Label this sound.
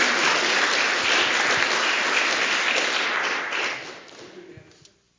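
applause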